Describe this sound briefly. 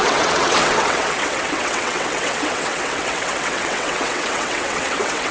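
Shallow creek running over stones.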